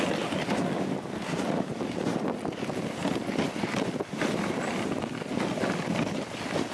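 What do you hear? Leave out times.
Dog sled gliding along a snowy trail: a steady rushing hiss of the runners on packed snow, with many small knocks and rattles from the sled.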